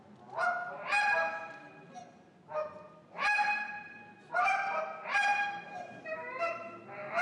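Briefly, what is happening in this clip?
A goose call blown by hand, imitating Canada geese. It starts with single honks spaced out.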